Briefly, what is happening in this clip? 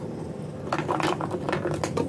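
Plastic toy kitchen pieces being handled and set down on a tabletop.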